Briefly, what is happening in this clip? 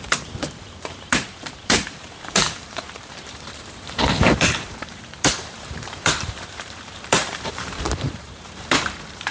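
Dry wood being chopped and broken.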